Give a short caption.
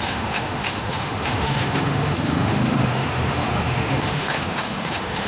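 Metal spatula clinking and scraping against a steel wok as vegetables and meat are stir-fried over a gas flame: quick, irregular strikes over a steady rushing noise.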